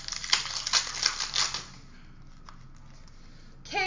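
Hockey trading cards and their foil pack wrappers being handled: a quick run of rustles, crinkles and card flicks in the first two seconds, then quieter shuffling.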